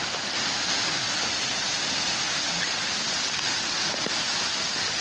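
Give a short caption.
Waterfall pouring and splashing over rocks, heard close up in the spray as a steady rush of falling water.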